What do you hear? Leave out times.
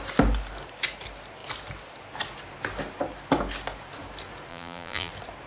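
Gloved hands slapping and patting a heavy block of black clay on a pottery wheel bat.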